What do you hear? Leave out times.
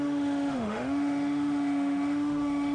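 2024 Polaris 9R snowmobile's two-stroke engine working hard on a steep climb in deep snow. The note holds steady for stretches and keeps dipping briefly and coming back as the throttle is chopped and reapplied.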